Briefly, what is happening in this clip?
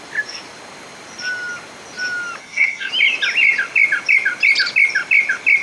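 Corrupião (campo troupial) singing.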